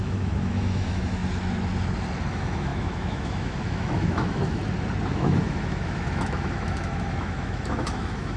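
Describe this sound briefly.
The diesel engine of a 2001 Kobelco SK250LC excavator idling steadily.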